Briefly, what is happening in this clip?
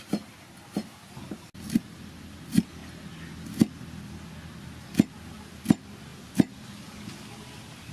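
A cleaver slicing fresh chilies on a thick wooden chopping board.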